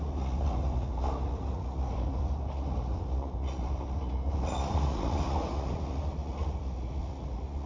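Freight train of container wagons rolling past in a rail yard: a steady rumble of wheels on the track, with a few sharp clicks.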